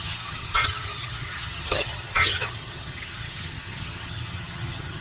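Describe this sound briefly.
Sliced snake meat sizzling as it is stir-fried in a steel wok.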